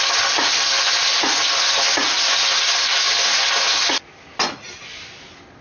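Wild boar leg sizzling as it browns in a roasting pan, with a chef's knife chopping carrots on a wooden cutting board, a sharp strike about every second. Both cut off suddenly about three and a half seconds in, followed by a single knock of the knife against the board.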